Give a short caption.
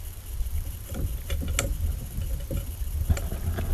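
Muffled water movement heard through a camera held under the pond surface as a hand releases a brook trout.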